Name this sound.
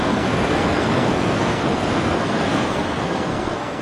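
surf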